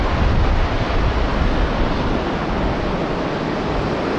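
Small waves washing in over a sand beach, with wind noise on the microphone.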